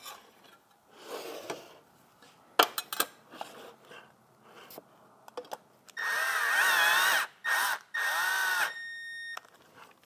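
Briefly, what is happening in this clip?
Cordless drill-driver tightening a screw through the sheet-metal grit guard parts: a few light clicks and clinks of handling the parts.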